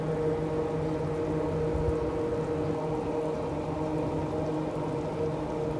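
Large wok of meat stew boiling hard, its broth bubbling, over a steady low hum.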